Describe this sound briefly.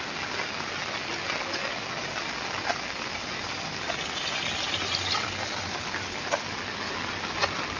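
Steady rain falling on a wet paved road, with scattered sharp drip ticks close by.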